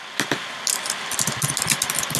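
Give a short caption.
Typing on a computer keyboard.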